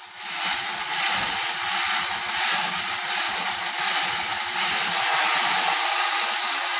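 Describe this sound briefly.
Battery-operated Horikawa Mr Hustler tin robot's electric motor and gears whirring steadily as it walks.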